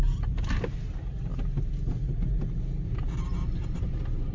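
Steady low rumble of a car driving through city traffic, heard from inside the car, with a few faint clicks.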